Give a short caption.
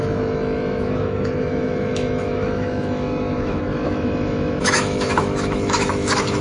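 A steady electrical hum.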